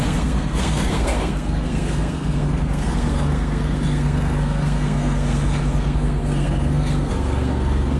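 Diesel engine of an Alexander Dennis Enviro 200 single-deck bus running as it drives, heard from inside the passenger saloon: a steady low hum whose note drops lower about seven seconds in.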